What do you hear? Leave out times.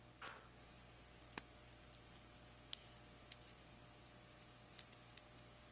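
Paracord being handled and pulled through loops wrapped around a finger.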